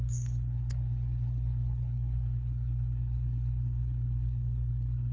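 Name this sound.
hum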